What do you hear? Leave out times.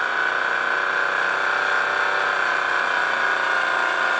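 Radio-controlled scale model Kenworth 850 logging truck driving under a heavy log load: a steady whine from its electric drive motor and gearbox, wavering slightly in pitch.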